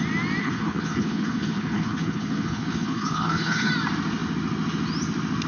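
A steady low engine rumble, like a motor idling, with a few short chirping calls over it; the longest is a rising-then-falling call about three seconds in.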